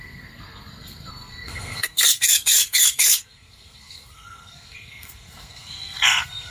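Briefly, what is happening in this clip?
Rose-ringed parakeets calling. Softer chirps come first.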